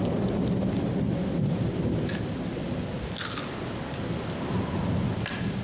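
Thunder rumbling low under rain, with a few short sharp clicks; the loudest click comes about five and a half seconds in.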